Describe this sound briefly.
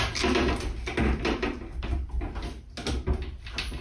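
Irregular clicks, knocks and scraping of plastic and sheet metal as a NuTone bathroom exhaust fan unit is pushed and seated into its ceiling housing by hand.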